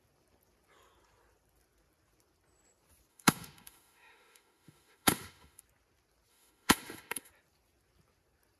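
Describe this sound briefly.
Splitting axe striking firewood rounds.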